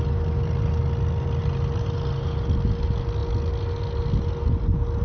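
Ford 8N tractor's four-cylinder engine running as it climbs away up the driveway, heard faintly as a low rumble from a distance.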